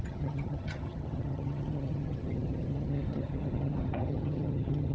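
Passenger ferry's engine running with a steady low hum as the boat berths at the pier, with a couple of sharp metallic knocks, the louder one about four seconds in.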